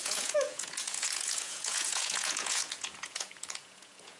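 Foil snack wrapper crinkling and crackling as it is handled, in quick, irregular crackles that die down near the end.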